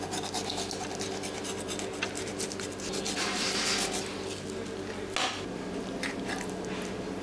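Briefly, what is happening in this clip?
Large cleaver-style knife scraping and cutting along a whole tilapia on a cutting board.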